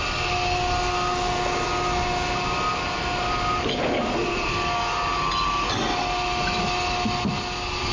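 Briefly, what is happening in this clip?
Steady machine hum carrying several constant tones that fade in and out, with scattered clicks and knocks of metal being handled.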